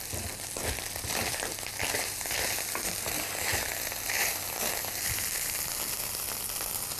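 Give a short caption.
Ground sausage meat and sliced black olives sizzling in a stainless-steel frying pan, stirred and turned with a wooden spatula, with short scraping clicks over a steady hiss.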